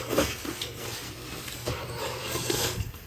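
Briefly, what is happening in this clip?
A person sipping hot soft-tofu stew from a spoon, with short slurps and breaths over the too-hot food.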